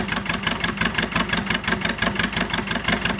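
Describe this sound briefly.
International Harvester 584 tractor engine running steadily at low speed after a cold start, its firing pulses heard close to the vertical exhaust stack.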